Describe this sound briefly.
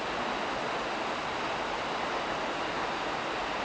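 Steady, even rushing noise at a constant level, with no swells or breaks.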